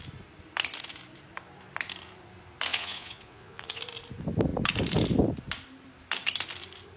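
Small plastic mallet tapping loose the plastic ice blocks of a penguin ice-breaking toy game, with the blocks clattering as they drop onto a glass tabletop. Sharp taps and clatters come every second or so, with a longer clatter around the middle.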